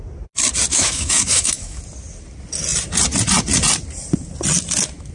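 Folding pruning saw cutting through a thin branch by hand: three runs of quick back-and-forth strokes with short pauses between them, the last run only two strokes near the end.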